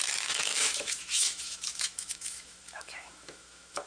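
Playing cards being shuffled in the hands for about a second, followed by a sharp card snap and fainter sliding and tapping as cards are set down on a wooden table.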